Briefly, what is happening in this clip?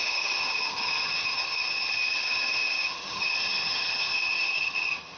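Bandsaw cutting through a log of hard Osage orange: a steady high-pitched whine over a hiss as the blade runs through the wood.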